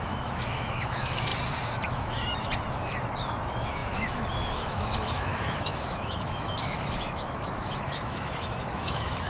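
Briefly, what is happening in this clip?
Many birds calling over a steady rumbling background, like a busy animal ambience.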